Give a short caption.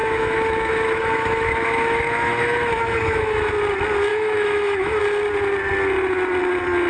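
Onboard sound of a sportbike's engine pulling hard on a racetrack, its pitch rising and falling as the rider accelerates and slows for corners.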